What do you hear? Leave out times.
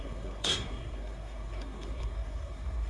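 Hands mixing and eating rice from steel plates: small scattered clicks and taps.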